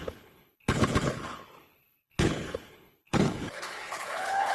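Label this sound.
bangs and crowd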